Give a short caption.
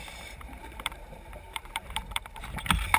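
Underwater sound picked up through a camera housing on a scuba dive: a low rumble with scattered sharp clicks and knocks.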